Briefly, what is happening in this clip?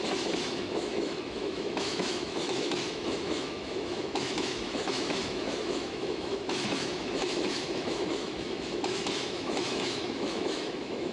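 Freight train's container wagons rolling past on steel rails.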